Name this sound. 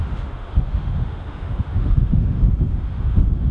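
wind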